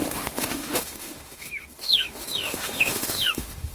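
Rustling of dry brush and leaves as the puppies scuffle, then a quail giving five short, sharp chirps, each falling steeply in pitch, about two a second.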